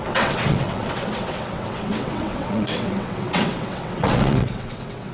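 A door being opened and let swing shut: a few sharp clicks from its handle and latch, then the door closes with one loud thud a little over three and a half seconds in.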